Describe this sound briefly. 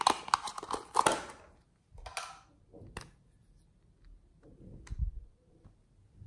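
Small plastic containers and cosmetic packaging being handled and opened: crackly rustling and clicks in separate bursts.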